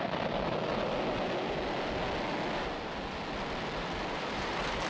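Loud, steady roar of a SpaceX Falcon 9 rocket's nine Merlin first-stage engines at liftoff, as the rocket clears the pad and climbs.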